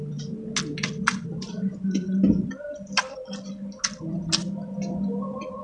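Close-up eating sounds: chewing with wet lip-smacks and mouth clicks, irregular and sharp, as squid adobo and rice are eaten by hand. A steady low hum runs underneath.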